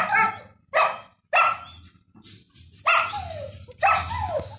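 Five-week-old puppies giving short, high-pitched play barks, about six yaps over a few seconds, as they tug at a rag on a stick.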